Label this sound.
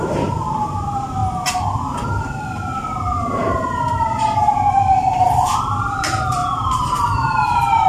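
siren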